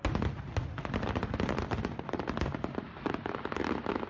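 Aerial fireworks shells bursting: two sharp bangs in the first second, then a rapid run of crackling pops from the shells' stars.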